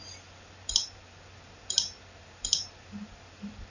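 Three faint computer mouse clicks, about a second apart, as pieces are moved on an on-screen chessboard, against near silence.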